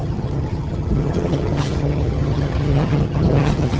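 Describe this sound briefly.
Steady hum of a fishing boat's engine running, with wind buffeting the microphone and a few sharp clicks.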